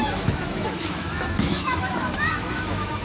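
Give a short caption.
Voices of players and onlookers calling out across an outdoor court.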